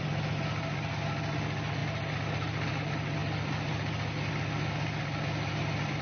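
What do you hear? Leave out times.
Band sawmill running steadily, a continuous low mechanical drone from its drive and blade.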